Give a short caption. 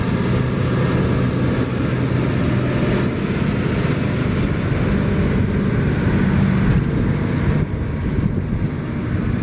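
Case IH STX 620 Quadtrac tracked tractor's diesel engine running steadily under load as it pulls a six-furrow plough.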